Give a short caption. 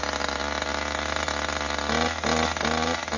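Small two-stroke petrol chainsaw with an aftermarket expansion-chamber exhaust being cold-started.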